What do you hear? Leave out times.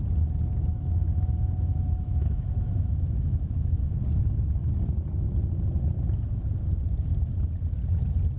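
Motorcycle engine running with a steady low rumble as the bike rides along slowly in a column of other motorcycles, heard from the rider's seat.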